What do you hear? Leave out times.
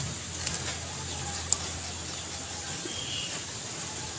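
Chewing of raw putat leaves.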